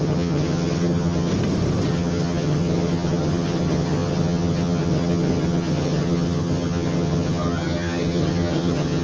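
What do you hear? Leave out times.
A propeller plane's engine running at high power, heard inside the cabin through the open jump door as a loud, steady drone with a deep hum, during the takeoff run and climb-out.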